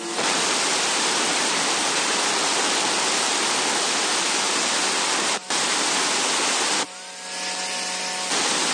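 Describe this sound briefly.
Handheld electric angle grinder cutting and grinding hard river stone: a loud, harsh hiss of the disc on the rock, broken by many brief dips.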